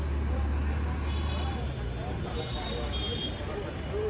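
Busy street-market ambience: a steady low rumble of traffic under the scattered chatter of many voices.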